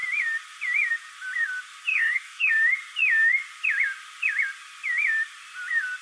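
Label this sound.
thrush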